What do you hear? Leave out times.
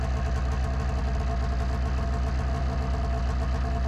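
1999 Arctic Cat ZR600's two-stroke twin engine idling steadily. The idle speed holds steady while carb cleaner is sprayed at the mag-side crank seal, showing the seal is not leaking air.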